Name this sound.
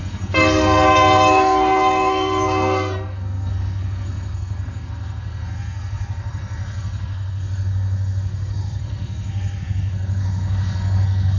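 locomotive horn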